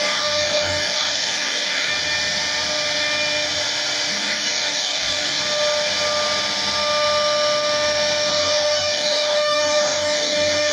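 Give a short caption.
CNC router spindle running steadily while its bit carves a relief into a wooden door panel: a constant whine of several steady tones over the rasp of the bit cutting wood.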